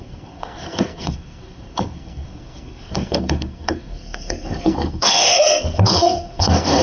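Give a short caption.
Embroidery thread being drawn through fabric stretched in a hoop while working backstitch.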